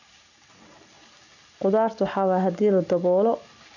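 Meat and vegetables frying faintly in a cast-iron pot as they are stirred and tossed. About two seconds in a voice comes in loudly with long, steady-pitched notes for nearly two seconds, covering the frying.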